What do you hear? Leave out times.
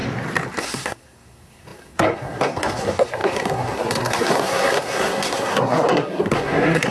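Skateboard wheels rolling over plywood ramps and rough ground, with repeated sharp clacks and thuds as the board hits and lands.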